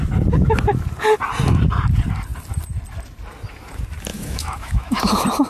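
A dog giving short whining yips in small groups, a couple about a second in and a quick run of them about five seconds in, with dogs' paws thudding on grass as they play.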